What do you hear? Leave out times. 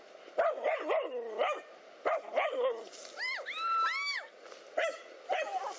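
Dogs barking and yelping in quick, short calls that rise and fall in pitch: the agitated barks of dogs attacking a snake.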